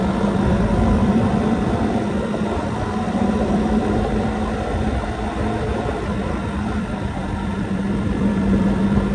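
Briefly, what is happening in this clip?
Motorcycle engine running under way, with steady wind and road noise.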